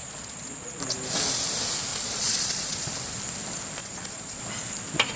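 Glowing charcoal hissing and sizzling as liquid is splashed onto it from a bottle, putting out the flames. The hiss starts suddenly about a second in and fades away over the next few seconds.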